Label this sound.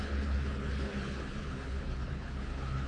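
vehicle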